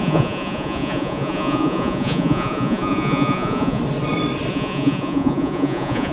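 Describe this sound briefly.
Tram running along street track, heard from on board: a steady rumble of wheels on the rails and motor hum, with scattered sharp clicks from rail joints and points.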